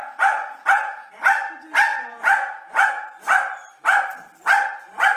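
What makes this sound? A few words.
dog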